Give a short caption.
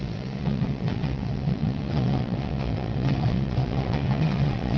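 Sotetsu 8000 series electric train running in and braking. The rumble builds, and the wheels click over the rail joints.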